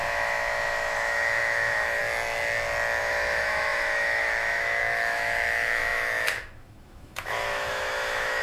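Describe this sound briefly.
A corded professional electric pet clipper running with a steady hum as it trims a Persian cat's long coat.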